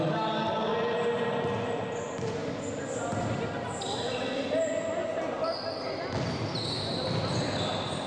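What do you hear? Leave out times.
Indoor basketball game in an echoing gym: a basketball bouncing on the wooden court, sneakers squeaking, and players and onlookers calling out.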